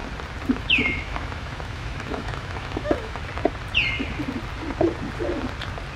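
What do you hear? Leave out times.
A bird calling.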